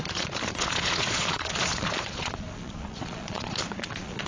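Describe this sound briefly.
A plastic bag of dried conchiglie pasta crinkling as it is pulled out of its cardboard shelf box and handled.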